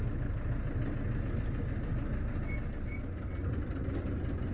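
Zetor 6711 tractor's diesel engine running steadily as the tractor drives along, heard from inside its cab.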